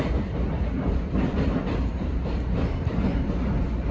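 Keisei 3100-series electric train running, heard from inside the front cab: a steady low rumble with wheels clacking over the points and rail joints.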